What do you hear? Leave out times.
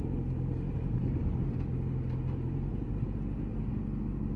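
Motorcycle engine running steadily as the bike is ridden at an easy pace, heard from the bike itself along with road noise.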